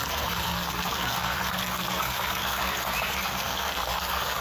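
Shallow creek running steadily over a stony, gravel bed, a constant trickling close at hand.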